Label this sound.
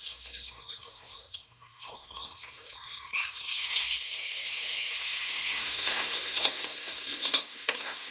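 frying food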